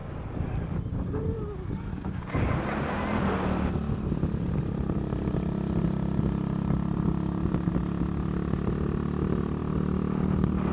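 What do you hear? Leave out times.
Motorcycle engine running steadily while riding, under constant wind rumble on the microphone.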